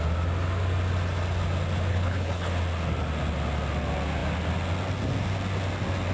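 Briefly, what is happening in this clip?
Case tractor engines running steadily under load while pulling a trailed Grimme potato harvester.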